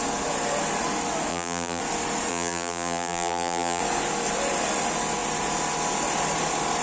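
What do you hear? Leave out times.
Richpeace single-needle quilting machine running and stitching a comforter, a steady mechanical whir with a few held tones from its motors and needle head.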